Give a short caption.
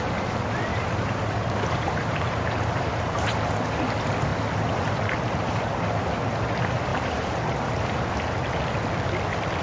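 Creek water flowing steadily.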